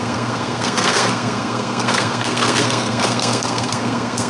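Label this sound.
plastic bag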